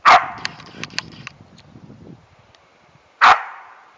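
A dog barking twice, single sharp barks about three seconds apart, each trailing off in a fading echo.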